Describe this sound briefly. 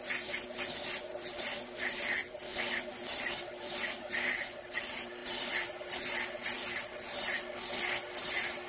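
Small metal lathe running while a Delrin plastic blank is turned.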